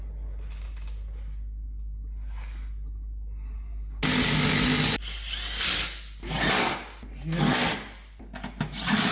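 Cordless impact wrench driving in bolts under the car. One run of about a second comes about four seconds in, then four shorter bursts about a second apart.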